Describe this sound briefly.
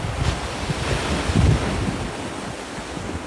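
Small waves breaking on a sandy beach.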